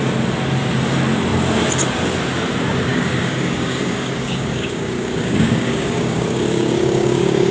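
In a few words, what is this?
vehicle engine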